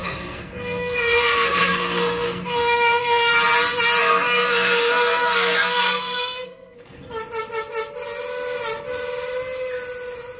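Freight cars' steel wheels squealing as the train creeps to a stop: a loud high squeal over hiss that drops away about seven seconds in, then a weaker wavering squeal that fades out near the end.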